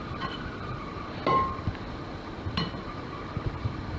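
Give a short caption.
Metal kitchen tongs knocking against a glass mixing bowl while butter-soaked kunafa dough is lifted out.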